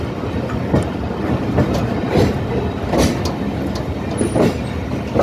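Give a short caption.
Passenger train coaches running along the track, heard from an open coach door.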